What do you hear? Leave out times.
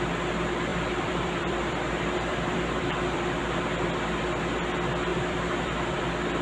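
Steady room noise: an even hiss with a faint low hum, unchanging throughout.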